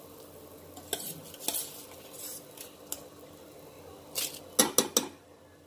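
Utensils clinking against a steel cooking pot as soaked seeraga samba rice is added to the boiling water: scattered sharp clinks, then a quick run of three or four about four and a half seconds in.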